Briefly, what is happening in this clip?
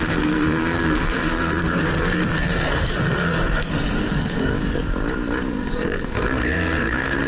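Motocross bike engines revving hard and shifting through the gears, the pitch climbing and dropping again and again.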